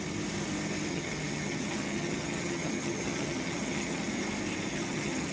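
Skid steer's engine running steadily as the machine creeps forward.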